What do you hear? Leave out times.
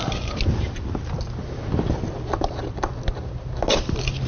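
Protective backing tabs being peeled off adhesive hook-and-loop (Velcro) strips.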